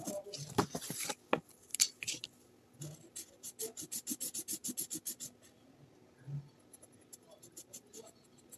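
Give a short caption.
Felt-tip sketch pen scratching faintly on paper as a drawing is coloured in, in bursts of quick back-and-forth strokes.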